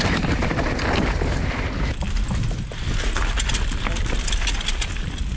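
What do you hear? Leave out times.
Mountain bike riding fast down a dirt singletrack: wind buffeting the microphone and tyres running over dirt and roots.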